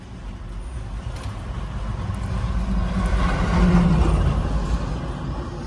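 A road vehicle passing close by, its engine and tyre noise growing louder to a peak about three and a half seconds in and then fading away.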